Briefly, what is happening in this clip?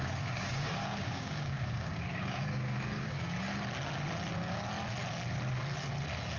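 Several full-size demolition derby cars' engines revving at once, pitch rising and falling again and again as they accelerate and back up in the dirt arena.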